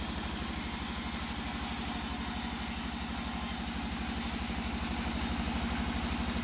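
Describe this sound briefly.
Large band saw mill running steadily while its blade rips lengthwise through a slab of old teak, giving a constant machine hum with a continuous cutting hiss.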